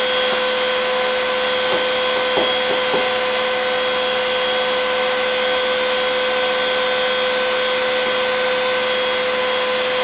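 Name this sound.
electrical hum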